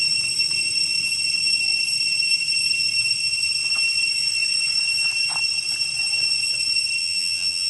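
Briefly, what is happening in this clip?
Cicadas droning steadily, a high-pitched whine made of several even tones, with a few short faint clicks and rustles in dry leaves.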